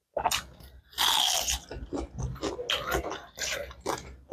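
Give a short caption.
Close-miked eating of pork curry with rice.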